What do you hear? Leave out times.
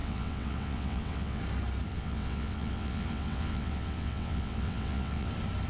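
First-generation 1994 Dodge Viper's 8.0-litre V10 starting.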